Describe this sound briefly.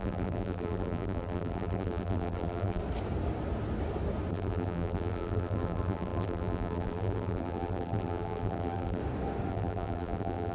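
Steady low rumble of a long escalator running in a deep underground station.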